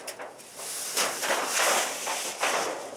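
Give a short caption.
Thin rolled sheet-metal stove pipe for a titanium wood stove being rolled and worked into its tube.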